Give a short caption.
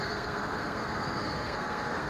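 Bixler model plane in flight, heard through its onboard camera's microphone: a steady rush of airflow with the constant hum of its electric motor and propeller.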